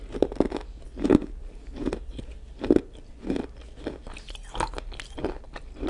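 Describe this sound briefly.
Close-miked chewing of a black slate edible clay bar, softened by soaking in boiling water.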